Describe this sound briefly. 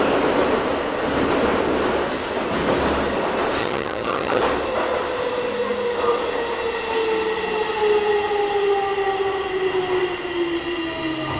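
Tokyo Metro 16000 series subway car running underground, with a Toshiba IGBT inverter driving permanent-magnet synchronous motors. The wheel and rail noise is heard from inside the car.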